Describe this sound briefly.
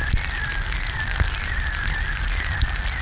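An egg frying in a hot pan: continuous sizzling and bubbling with frequent sharp pops and crackles. A squeaky, warbling hiss wavers around one pitch throughout.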